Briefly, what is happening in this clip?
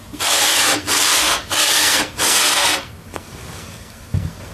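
Wood rubbing and scraping against wood as trimmer-table jig parts are handled.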